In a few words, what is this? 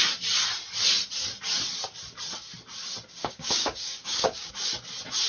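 scraping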